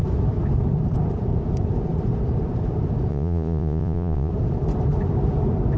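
Steady road and tyre noise inside a Tesla's cabin at highway speed, about 70 mph, with no engine note.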